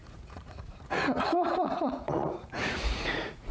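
A man's wordless, straining voice and breath while he tries to twist open a metal mason-jar lid rusted stuck by the acid of a long fermentation, with faint clicks from the jar at first. A dull thump near the end.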